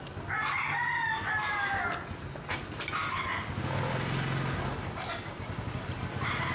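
A rooster crowing once: a single long call of nearly two seconds, falling slightly in pitch toward its end.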